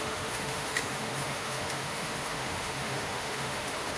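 Cutlets shallow-frying in oil on a tawa: a steady sizzle with fine crackling, and one sharp tick about a second in.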